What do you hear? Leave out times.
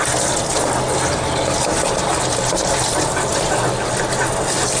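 Hands handling shredded young papaya in a plastic colander, with a few soft knocks.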